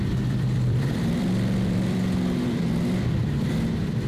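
Chrysler 340 V8 in a Plymouth Duster running through newly fitted mufflers tack-welded to the headers, in place of the open headers it had before. It is blipped up about a second in, held briefly, and then settles back toward idle near three seconds. It is much better, a really good sound, heard inside the garage.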